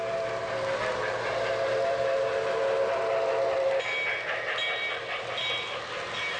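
An O-gauge model steam locomotive's sound system blows a long multi-note steam whistle that cuts off about four seconds in, over the rumble and click of model train wheels rolling on the track as passenger cars pass close by. After the whistle stops, short high-pitched ringing tones come and go.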